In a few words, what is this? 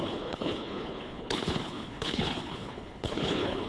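firework battery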